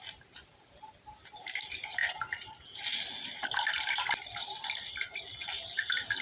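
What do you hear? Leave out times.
Halved green citrus fruit squeezed by hand over a bowl: quiet wet squelching and dripping juice with small clicks.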